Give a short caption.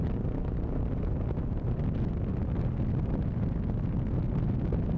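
Steady, loud wind rumble on the microphone of a moving vehicle, with the vehicle's running noise underneath.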